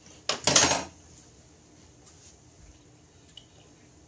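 A short, loud, wet slurp from a mouth about half a second in, as hot sauce is sucked off a spoon. After it the room is quiet except for a few faint clicks.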